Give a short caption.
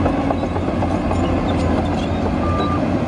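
Heavy diesel earthmoving machinery running under load, the engine pitch rising and falling as it works.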